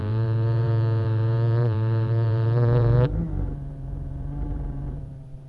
Dumfries, UK - whistling window seal ...
whistling window seal ... in double glazing unit ... olympus ls14 integral mics on mini-tripod ...
Alba / Scotland, United Kingdom, February 2022